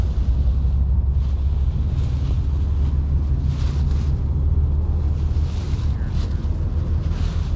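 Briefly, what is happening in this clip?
Wind buffeting the microphone in a steady low rumble, with a thin plastic bag crinkling in several short spells as hands dig through it.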